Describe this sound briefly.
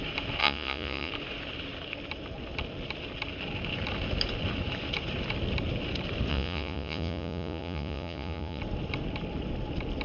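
Wind buffeting a GoPro's microphone and mountain bike tyres running over a dirt trail at downhill speed, a steady rumble with frequent small clicks and rattles from the bike.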